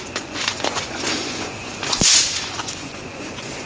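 A single sharp crack of a thrown bang snap (a throw-down party popper) bursting on the ground about two seconds in, with a few faint ticks before it.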